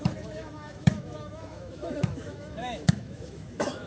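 Volleyball being struck again and again during a rally: five sharp slaps of hands on the ball, about a second apart, over a background of voices.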